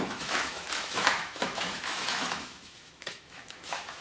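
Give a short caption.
Scissors cutting open a padded paper envelope, with the paper rustling and crinkling as it is handled.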